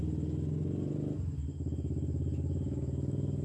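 A motor engine running steadily with a low, rapidly pulsing rumble that dips briefly about a second in; a single sharp click near the end.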